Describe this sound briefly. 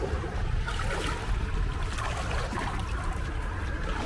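Shallow seawater lapping and sloshing against a stone seawall, over a low rumble of wind on the microphone.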